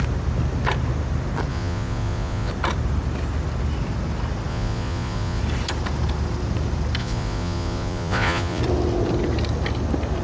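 Razor A5 Air kick scooter being unfolded: a series of sharp metal clicks and snaps as the handlebars and folding stem are locked into place, the loudest snap about six seconds in. Near the end the scooter's air-filled wheels start rolling on asphalt with a steady hum.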